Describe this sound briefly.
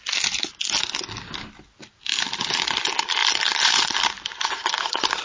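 Packaging crinkled and torn by hand.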